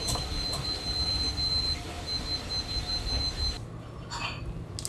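A thin, steady high-pitched whine over low kitchen background noise, broken once for a moment and cutting off after about four seconds. Then a brief soft rustle of paper signs being handled, and a few light clicks near the end.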